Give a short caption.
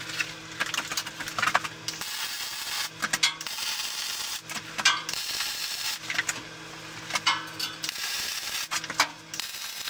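MIG welder crackling and hissing as it lays a series of short welds on the steel handrail spindles.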